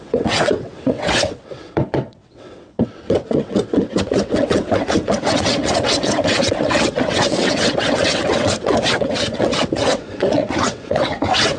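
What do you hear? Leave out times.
Wooden hand plane taking shavings off an oak board in a long run of quick strokes.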